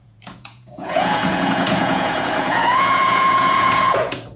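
Electric home sewing machine stitching a seam through two layers of felt: it starts about a second in, runs steadily with a motor whine that steps up in pitch as it speeds up partway through, and stops shortly before the end.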